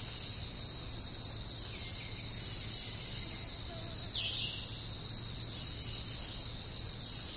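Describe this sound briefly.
Steady, high-pitched chorus of insects, a continuous shrill drone that holds unchanged throughout.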